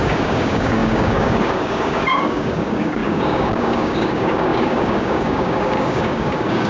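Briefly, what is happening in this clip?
Steady low drone of ship engines from a tugboat and a departing container ship, mixed with wind buffeting the microphone.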